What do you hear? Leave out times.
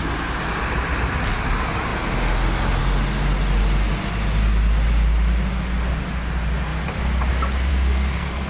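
Road traffic with a heavy truck going by.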